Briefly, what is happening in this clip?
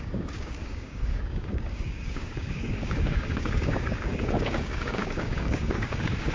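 Mountain bike descending a dirt singletrack: wind rushing over the handlebar camera's microphone, with tyres rumbling on the dirt and knocks and rattles from the bike over bumps.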